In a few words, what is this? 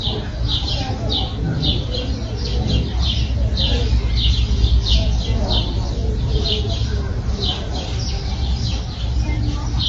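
bird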